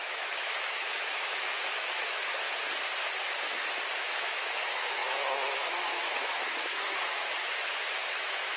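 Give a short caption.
Shallow stream rushing over rocks in a small cascade, a steady, even rush of water. Three brief pitched sounds rise above it.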